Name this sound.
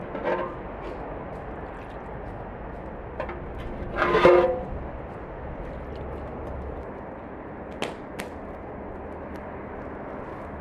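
clinks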